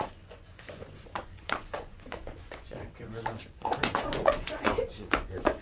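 Footsteps on a stage floor, a series of irregular knocks, with a voice under them; the knocks grow louder and come thicker about four seconds in.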